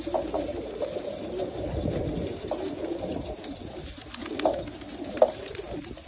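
A flock of racing homing pigeons cooing together in a continuous low murmur, with a few sharp clicks, the loudest about five seconds in.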